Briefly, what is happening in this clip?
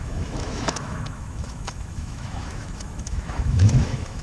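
Hammer blows on a seal driver, driving a new seal into a truck wheel hub.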